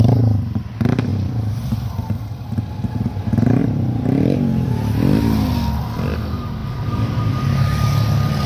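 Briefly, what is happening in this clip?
Heavy diesel truck engines running on the road.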